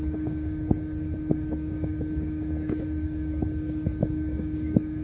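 A steady hum on one low tone, with a dozen faint, irregular knocks scattered across it.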